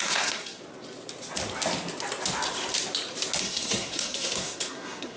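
Doberman and pit bull play-fighting on a hardwood floor: rapid clicking and scrabbling of claws and jaws, with short low growls and whines between the dogs.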